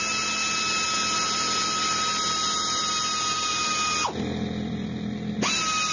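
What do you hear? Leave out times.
Pneumatic air ratchet tightening leaf-spring U-bolt nuts.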